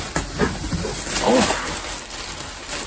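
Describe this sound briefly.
Clear plastic packaging crinkling and rustling as fabric is handled inside it, with scattered sharp crackles.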